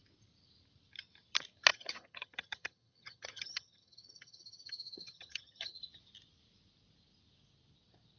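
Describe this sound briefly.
Crickets chirping in a steady, unbroken high-pitched trill.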